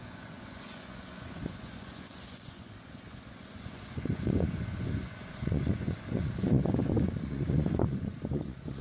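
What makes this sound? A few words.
wind noise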